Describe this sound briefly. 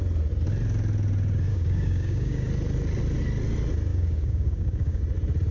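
Motorcycle engine running as the bike pulls away and is ridden along a street, a steady loud low rumble with changes in engine pitch.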